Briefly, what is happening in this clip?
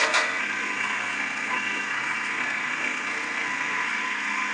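A 1.5-horsepower heavy-duty electric meat grinder running empty after cleaning, a steady motor hum and whine.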